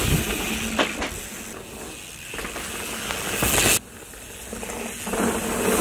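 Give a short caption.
Mountain bike tyres rushing over a loose dirt trail as the bike passes close by.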